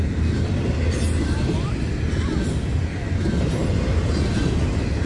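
Double-stack intermodal freight cars rolling past on steel wheels: a steady low rumble of wheels on rail, with a few brief sharp clicks.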